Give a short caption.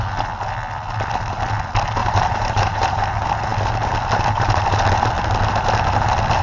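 Mountain bike descending a loose, rocky gravel trail: tyres rolling and crunching over stones and the bike rattling, with a steady low rumble and occasional sharp knocks as it hits rocks.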